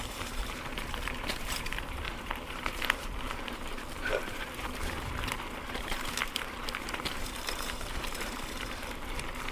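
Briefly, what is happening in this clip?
Mountain bike being ridden: steady wind rumble on the microphone, with scattered clicks and rattles from the bike and trail.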